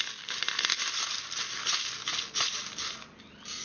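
Steel shot tumbling media and coins pouring out of a rock tumbler barrel into a plastic strainer with the soapy wash water: a dense metallic rattle of many small clicks that eases off about three seconds in.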